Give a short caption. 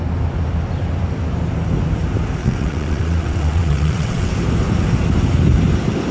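Sound Transit Sounder commuter train pulling away.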